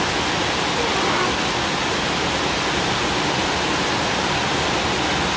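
Heavy rain pouring down steadily on a concrete driveway and garden plants, a constant even hiss.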